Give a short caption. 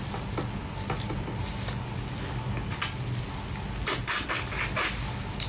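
Eating sounds: sauce-soaked Korean-style spicy marinated crab squeezed and handled in a plastic-gloved hand, with a metal spoon working on rice, giving wet sticky noise and scattered clicks over a steady low hum.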